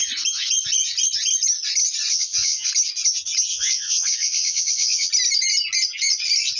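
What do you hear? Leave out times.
A flock of budgerigars chattering with dense, rapid high chirps and warbles that go on almost without a break.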